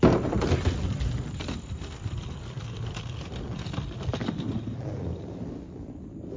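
Large toy monster truck rolling down a plastic slide and along board ramps: a continuous rumble of its tyres with scattered clatters, loudest just after it is let go and fading toward the end.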